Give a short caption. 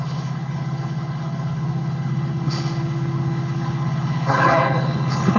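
Florida East Coast Railway diesel freight locomotives sounding their air horn in five blasts, long and short, as they approach a grade crossing, over a low engine hum that grows louder.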